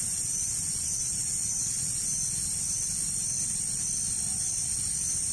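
Steady high-pitched chorus of night insects, crickets among them, with a faint low rumble underneath.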